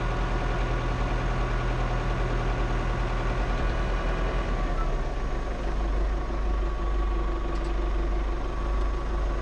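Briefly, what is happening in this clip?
Ford 5600 tractor's three-cylinder diesel engine running steadily at low revs, heard from inside the cab.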